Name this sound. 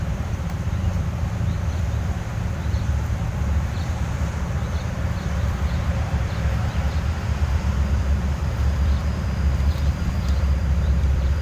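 insects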